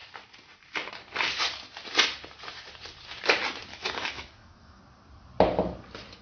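Crinkly wrapper of a Cien cream soap bar being unfolded and pulled off the bar, in several crackling bursts. About a second after the crinkling stops there is one short knock, as the bar is set down among other soap bars.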